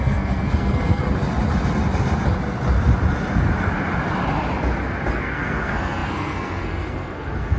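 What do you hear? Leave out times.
City street traffic: cars and a streetcar passing, heard as a steady road rumble with several swells as vehicles go by.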